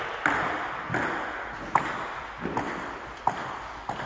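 Celluloid table tennis ball hitting hard surfaces: about five sharp, hollow pings, evenly spaced about three-quarters of a second apart.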